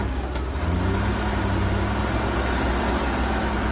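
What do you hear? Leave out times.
Heavy diesel engine of an old Komatsu crawler bulldozer running under load while pushing dirt.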